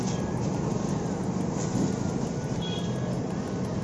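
Gas burner of a street-stall frying stove running under a kadhai of hot oil, a steady low rushing noise.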